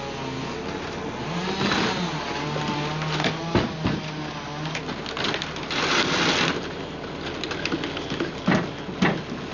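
Loader's engine running with its speed rising and falling as it works, with a few sharp knocks about three and a half to four seconds in and a short rushing noise about six seconds in.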